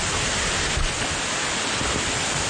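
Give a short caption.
Steady rush of falling water from the creek's waterfalls, with a few soft thumps of footsteps on the dirt trail.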